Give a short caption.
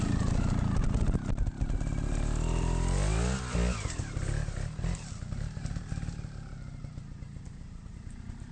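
Beta trials motorcycle engine picking its way over obstacles at low revs.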